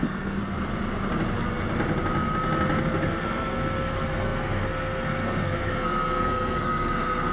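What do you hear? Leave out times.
Inside a moving BKM 321 trolleybus: steady road and tyre rumble.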